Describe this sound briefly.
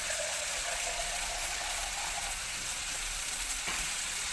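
Omena and tomatoes sizzling in a pan.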